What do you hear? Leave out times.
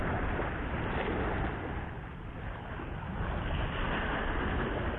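Wind buffeting the microphone over sea waves washing against a concrete sea wall.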